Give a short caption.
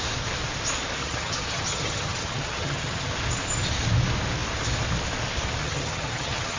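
Steady rainfall with scattered distinct drops pattering on a surface.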